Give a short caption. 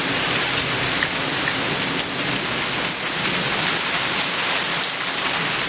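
Heavy rain pouring steadily, a dense, even hiss.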